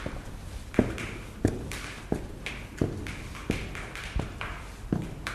Edison power station
nterieur of the Edison Transformer Station in Jeruzalemská street, before the reconstruction. The building was designed by E.A. Libra in 1926 and was in function till 90 ies.